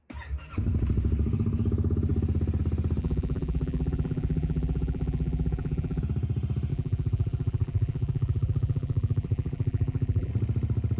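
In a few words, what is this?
scooter exhaust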